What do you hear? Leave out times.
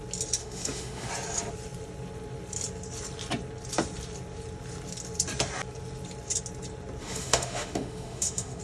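Metal tongs and a wooden spatula tossing rice noodles and cabbage in a stainless steel pan, with irregular clinks and scrapes of the tongs against the pan. A steady low hum runs underneath.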